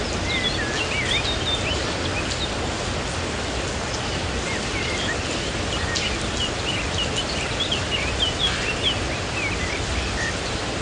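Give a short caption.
Steady outdoor hiss of light rain.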